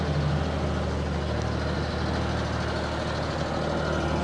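Small 4x4 mini pickup truck's engine idling steadily, left running because it had not been driven for a week.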